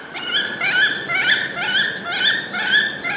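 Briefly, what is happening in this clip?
Wood duck calling.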